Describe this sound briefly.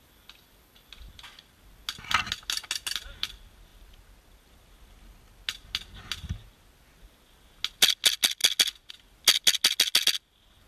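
Airsoft guns firing: several rapid bursts of sharp cracking shots.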